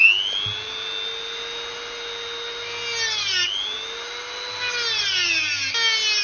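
Dremel rotary tool spinning up to a steady high whine, then cutting into the mirror base's sleeve. Its pitch sags as the bit bites, about two and a half seconds in and again several times near the end, and recovers between cuts.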